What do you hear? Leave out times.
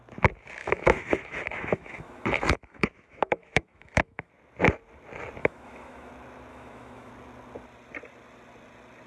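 Handling noise from a phone being gripped and set down.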